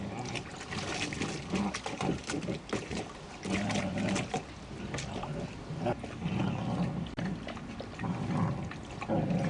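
Irish Wolfhound puppies wading and pawing in a shallow plastic paddling pool, water splashing and sloshing. Low grunting play noises from the pups are mixed in through the second half.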